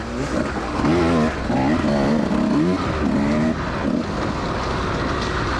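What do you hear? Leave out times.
Small-bore two-stroke dirt bike engine revving up and down over and over as it is ridden hard on a trail, its pitch rising and falling with the throttle over steady wind and road noise.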